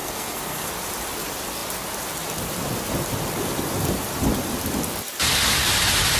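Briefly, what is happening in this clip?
Heavy rain pouring onto wet streets.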